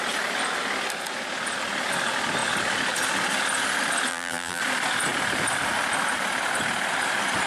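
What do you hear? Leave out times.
DSB IC3 diesel multiple unit pulling away under power, its diesel engines running loud and steady.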